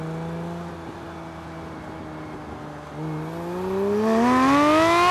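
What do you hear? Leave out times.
Porsche 911 GT3 (992) naturally aspirated 4.0-litre flat-six accelerating hard through the gears.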